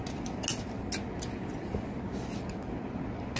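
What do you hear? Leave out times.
Scissors snipping through folded satin ribbon: a few short, sharp snips.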